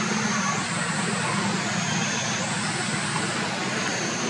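Steady outdoor background noise: a low hum under a high, thin whine that steps up and down in pitch about every two seconds.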